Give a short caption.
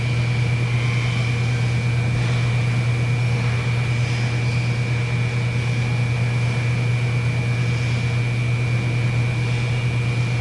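Steady low machine hum with a faint, thin, high whine over it, unchanging throughout.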